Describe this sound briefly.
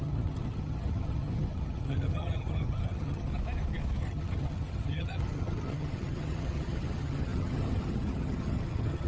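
Steady deep rumble of a moving vehicle, heard from inside with the window open: engine, road and wind noise together.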